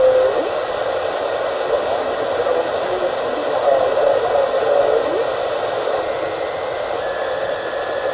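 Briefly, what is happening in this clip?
Steady hiss under faint, unintelligible voices, sounding thin and tinny, as if heard through a small speaker.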